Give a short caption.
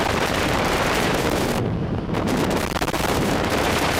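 Freefall airflow buffeting a skydiver's helmet-camera microphone.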